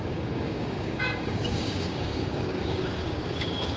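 Roadside ambience: a steady rumble of traffic and crowd chatter, with a short vehicle horn toot about a second in.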